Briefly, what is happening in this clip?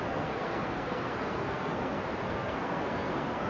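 Steady, even rushing noise with no pitch, like wind.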